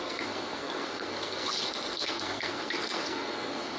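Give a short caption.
Handfuls of grated potato lifted out of a dish of water and squeezed by hand, the water dripping and splashing back into the dish.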